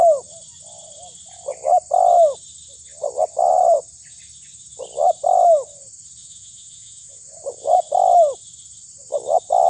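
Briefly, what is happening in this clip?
Spotted dove cooing over and over.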